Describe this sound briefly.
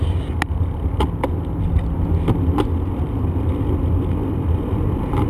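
Steady wind rumble on the microphone and road noise from a bicycle being ridden, with a few sharp knocks from bumps.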